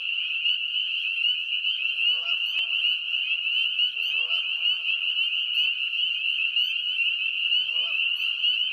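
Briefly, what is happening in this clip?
A dense, unbroken chorus of spring peepers, many high peeps overlapping.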